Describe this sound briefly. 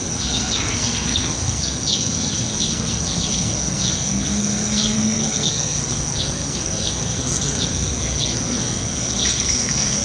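Outdoor ambience.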